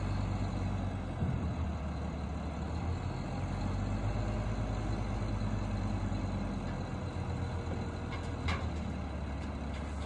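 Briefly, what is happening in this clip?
Renault Kerax 440 dXi dump truck's inline-six diesel running steadily while its hydraulic tipper body is raised, with a few sharp knocks and clanks.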